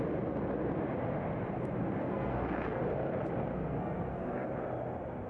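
Jet engine noise from a diamond formation of four MiG-29 fighters flying overhead: a steady, loud rushing sound that eases off near the end.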